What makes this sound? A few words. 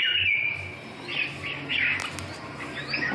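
bulbul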